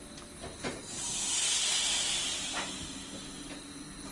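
A rush of compressed air that swells about a second in, peaks and dies away over about two and a half seconds, from the pneumatic system of an NS SGM Sprinter electric train, heard inside the driver's cab. A few short clicks come just before and after it.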